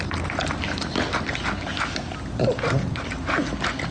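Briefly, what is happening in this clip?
A dog eating moist raw ground meat from a plastic bowl: a steady run of quick chomping and lip-smacking clicks.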